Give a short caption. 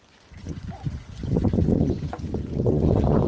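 Hammer blows on a scrap board laid over an ash-slab bench top, knocking the slab down onto its log legs' tenons because it is still moving.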